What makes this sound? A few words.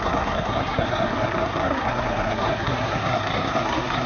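truck engine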